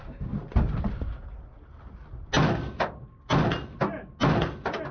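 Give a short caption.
Gunshots fired close to the microphone: about seventeen sharp reports at an irregular pace, several in quick pairs, each with a short echo.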